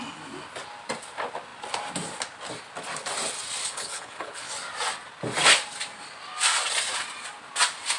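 Hands pressing and smoothing a foil-faced heat insulation sheet onto the underside of a car bonnet: irregular crinkling, rubbing and light taps, with a louder rustle about five seconds in.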